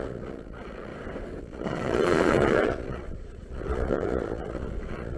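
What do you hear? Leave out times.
Skis scraping over packed snow on a descent.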